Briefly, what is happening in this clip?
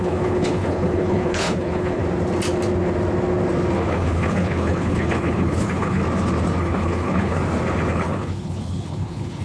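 Running noise inside an ICE 2 high-speed train at speed: a steady rumble of the wheels on the rails with a steady hum.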